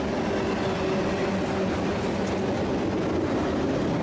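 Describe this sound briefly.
CSX double-stack intermodal freight train's container well cars rolling by on the rails: a steady rumble of steel wheels on track with clickety-clack.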